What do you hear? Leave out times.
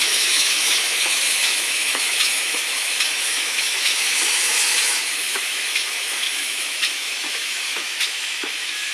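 GWR 1366-class pannier tank steam locomotive hissing steadily as it runs, heard from the footplate.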